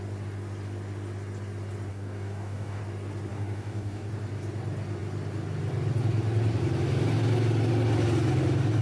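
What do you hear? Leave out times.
A steady low electrical hum.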